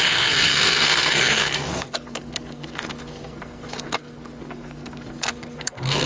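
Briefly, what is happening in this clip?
Scroll saw with a Pegas #4 spiral blade cutting baltic birch plywood, a steady rasping buzz as the work is fed along the pattern lines.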